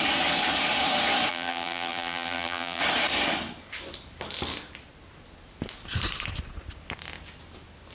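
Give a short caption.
Compressed air hissing from an air-hose nozzle through a Kawasaki KLR650 front fork leg, forcing the fork oil out into a jar below with a steady rush of air and liquid.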